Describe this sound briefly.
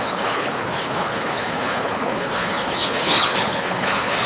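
Steady outdoor background noise with a few short, high bird chirps scattered through it.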